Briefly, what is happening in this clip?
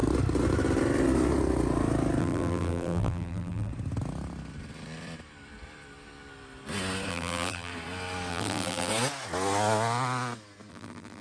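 1999 Yamaha YZ250 single-cylinder two-stroke with an FMF exhaust pipe.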